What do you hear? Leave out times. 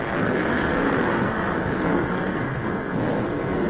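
Steady loud rushing noise of wind buffeting the microphone, with road rumble, from a camera riding on a moving bicycle.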